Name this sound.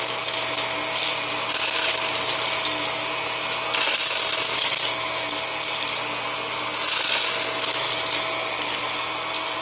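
vacuum cleaner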